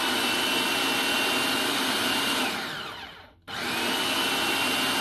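Food processor motor pulsing twice, chopping butter and shortening into flour for pie dough: a loud, steady whine that winds down with a falling pitch about two and a half seconds in, then starts up again.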